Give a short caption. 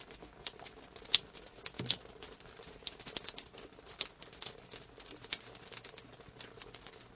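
Soft, irregular clicks and taps of a utensil against a mixing bowl as cake batter is stirred and the chocolate mixture poured in.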